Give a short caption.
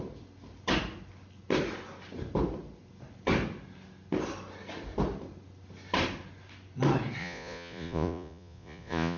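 A person doing burpees on rubber gym flooring.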